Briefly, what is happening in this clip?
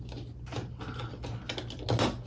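Irregular hard plastic clicks and taps of LEGO pieces being handled.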